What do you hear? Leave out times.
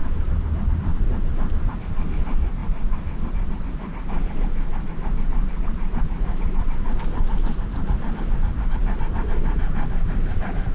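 A harlequin Great Dane panting steadily with its tongue out, in a quick, even rhythm.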